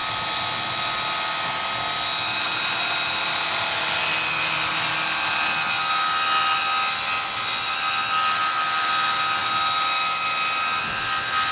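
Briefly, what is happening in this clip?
Large radio-controlled scale model helicopter (Bell UH-1 Huey style) hovering low over grass: a steady high-pitched whine from its drive over the whir of the rotor blades.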